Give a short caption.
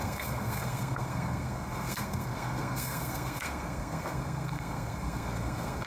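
Sheets of lined note paper being lifted and turned by hand: soft paper rustling with a few sharp clicks and taps.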